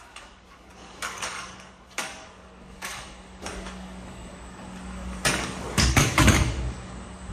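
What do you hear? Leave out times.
Irregular knocks and bangs, like doors and gear being handled, over a steady low hum. The knocks come in several clusters.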